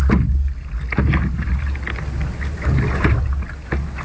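Sea water lapping and slapping against a kayak's hull at irregular moments, over a steady low rumble of wind on the microphone.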